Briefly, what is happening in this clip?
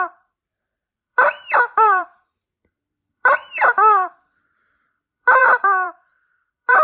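Rubber chicken squeak toy squeezed over and over.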